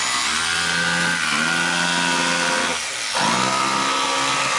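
Jigsaw cutting a sheet of 1/8-inch plywood, its motor running with a steady whine. About three seconds in, the pitch dips briefly and then comes back up.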